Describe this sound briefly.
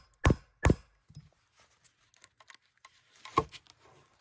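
A hammer driving a nail into wood.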